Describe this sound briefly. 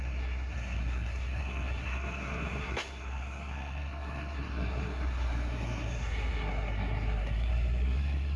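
Heavy Mitsubishi Fuso truck's diesel engine running at low speed with a deep steady rumble as the truck crawls up the climb.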